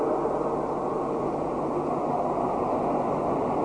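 Steady, even background noise with a faint low hum: the room tone of a hall recording during a pause in speech.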